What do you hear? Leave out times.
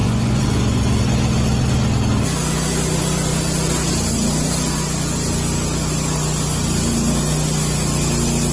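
Wood-Mizer LT30 hydraulic band sawmill's engine running with a steady drone as the saw head travels down a red oak cant, its band blade making a shallow clean-up cut.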